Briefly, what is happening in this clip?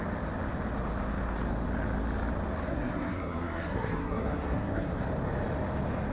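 Heavy truck's diesel engine and road noise heard inside the cab as it drives slowly through a turn: a steady low rumble.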